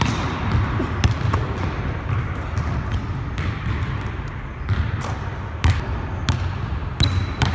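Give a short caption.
Basketball being dribbled and shot on a hardwood gym court: many sharp knocks from the ball's bounces, with a few short high squeals from sneakers on the wood.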